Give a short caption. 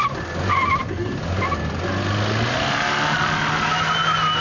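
Škoda 100/110 saloon's engine revving hard as the car is driven flat out through a tarmac corner.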